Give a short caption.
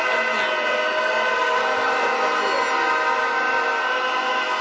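A loud, unbroken drone of several horn-like tones sounding together at different pitches, held steady throughout.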